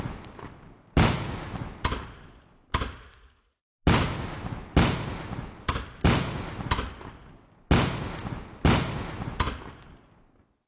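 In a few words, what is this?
fireworks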